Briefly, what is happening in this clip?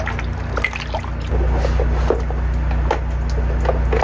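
Hands swishing apples in a plastic tote bin full of water, with splashes and knocks.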